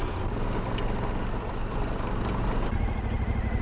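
Suzuki V-Strom adventure motorcycle's engine running steadily at low speed over a sandy dirt track. About three seconds in, the engine note grows stronger.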